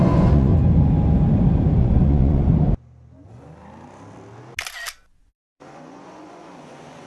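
Drag-racing engines: a loud, low engine rumble that cuts off abruptly about three seconds in, then fainter engine sound climbing in pitch as the vehicles pull away down the strip, with a brief sharp burst about five seconds in.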